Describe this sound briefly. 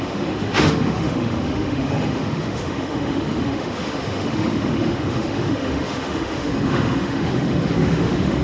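Freight train wagons rolling past at close range: a steady rumble of steel wheels on rail.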